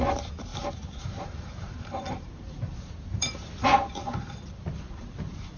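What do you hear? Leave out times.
Hands scraping and pressing crumbly bath bomb mixture in a glass bowl, the powder rustling under the fingers.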